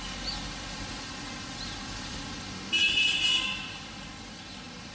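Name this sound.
vehicle horn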